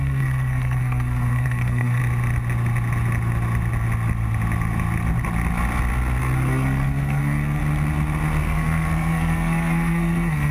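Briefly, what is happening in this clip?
Racing go-kart engine running at race pace, heard from the kart itself.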